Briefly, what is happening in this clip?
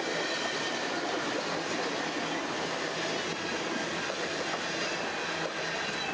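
Freight train of steel tank cars rolling past at close range, a steady rumble of wheels on the rails.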